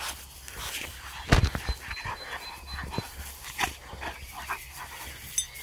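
A Labrador panting while it rolls on its back in the grass, with short irregular rustles. A brief low thump about one and a half seconds in.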